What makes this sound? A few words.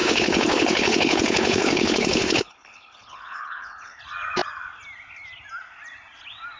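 water pump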